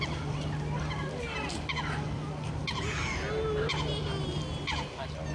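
Canada geese honking in a series of short calls, about one a second, over a steady low hum.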